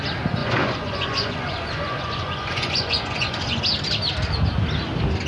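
Small birds chirping in many quick short notes over a low background hum of the shed, with two sharp knocks about a second apart at the start.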